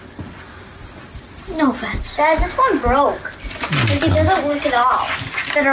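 Indistinct talking in a room: a high voice rising and falling in pitch, joined about four seconds in by a low male voice.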